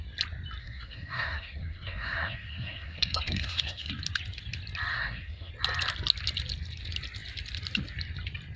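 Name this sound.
birds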